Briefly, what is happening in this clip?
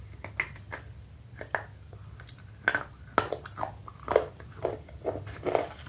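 Slate pencils bitten and chewed close to the microphone.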